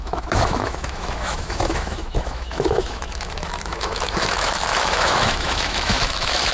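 Cardboard carton being opened and plastic-bagged water bottles handled and pulled out: crinkling and rustling of plastic wrapping with scattered knocks and clicks. The crinkling grows denser about four seconds in, as the bottles come out of the box.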